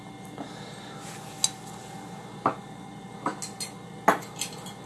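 Small cast-metal toy soldiers clicking and knocking against the wooden tabletop and against each other as they are set down and picked up: a handful of light, separate knocks about a second apart.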